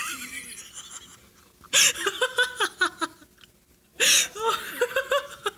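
High-pitched laughter in two bouts, about two seconds in and again about four seconds in. It follows a short rush of noise at the start as a large flock of small birds takes flight.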